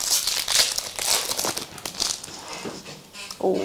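Foil trading-card pack wrapper crinkling as it is torn open and the cards are pulled out, in a run of irregular crackles that thin out near the end.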